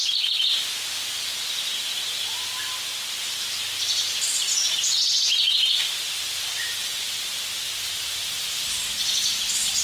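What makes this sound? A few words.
bird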